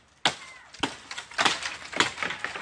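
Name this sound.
wood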